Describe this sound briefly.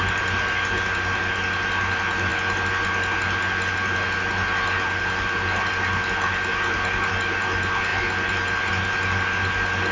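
Steady electrical hum and hiss from a desktop recording setup.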